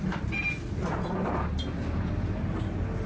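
Scania K230UB city bus under way, heard from inside: its five-cylinder diesel engine running with a steady low drone, the body and fittings giving short clicks and rattles, and a brief rushing noise about a second in.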